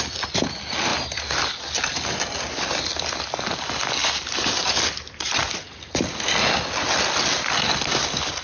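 Garden fork being driven into soil among dry leaves, with scraping, crunching and rustling of earth and leaves. There are a few sharp strikes, the loudest just after the start and about five and a half seconds in.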